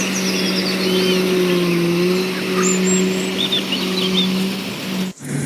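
Rice combine harvester's engine running steadily, a low hum that dips slightly in pitch about one and a half seconds in. It cuts off abruptly near the end and comes back at a lower pitch.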